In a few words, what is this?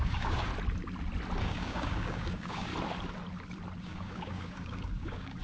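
waves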